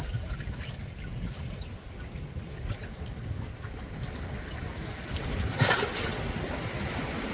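Small waves lapping and splashing against a rocky seashore, water sloshing and trickling over the rock under a steady low rumble. One louder splash comes about five and a half seconds in.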